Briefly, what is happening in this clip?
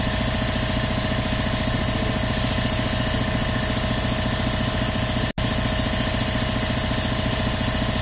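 Gravity-fed PointZero airbrush spraying acrylic paint: a steady hiss of air through the nozzle with a steady hum underneath.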